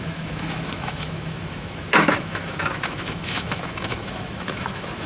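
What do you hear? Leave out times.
Hands washing vegetables and eggs in a metal basin of water: several bursts of splashing and swishing, with dripping and trickling between them.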